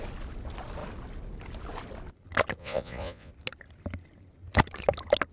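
Steady wind and surf noise in the shallows, then, a little over two seconds in, a change to water splashing and sloshing close against a half-submerged camera, in a run of sharp, loud splashes.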